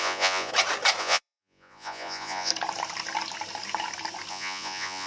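Grated cucumber pulp pressed against a steel mesh sieve, a quick run of scratchy rasps; after a short break, cucumber juice trickling and dripping into a steel bowl.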